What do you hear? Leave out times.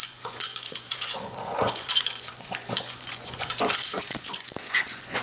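Pug eating dry kibble from a bowl: irregular crunching, kibble clattering against the bowl, and snuffling noises that sound like a pig.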